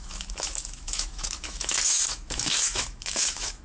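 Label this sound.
slime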